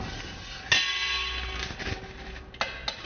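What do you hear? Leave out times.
Stainless steel beer kegs knocking and clanking as they are handled, lifted off the cleaner and set down on the floor.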